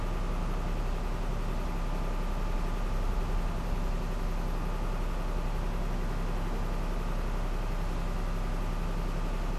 Berlin, Stralau - transport ship engine
transport ship diesel engine ideling at the river bank. joggers and bikers.
Berlin, Deutschland